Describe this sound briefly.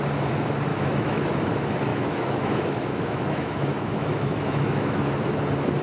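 Sportfishing boat running fast through an inlet: a steady low engine hum under the rushing spray of its hull and wake.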